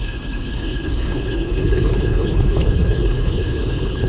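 A low city rumble, like distant traffic or aircraft, that swells to a peak about two seconds in and then eases off.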